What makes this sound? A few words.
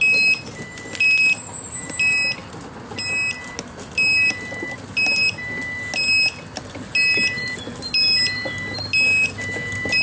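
warning beeper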